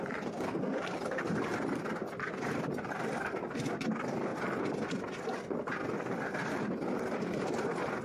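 Construction-site din: a machine running steadily with scattered sharp knocks of carpenters' tools on timber.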